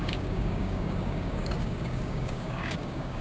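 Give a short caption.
An off-road vehicle driving over a sandy desert track, heard from inside the cabin: a steady low engine and tyre rumble with occasional knocks and rattles from the bumpy ground.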